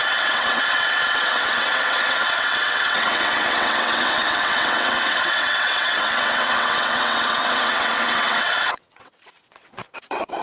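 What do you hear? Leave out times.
End mill on a milling machine cutting the edge of a 10 mm mild steel plate.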